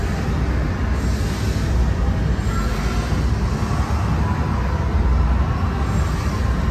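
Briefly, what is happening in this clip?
Roller-coaster soundtrack of a 3D simulator ride: a loud, steady, heavy low rumble of the coaster running on its track, with hissing swells now and then.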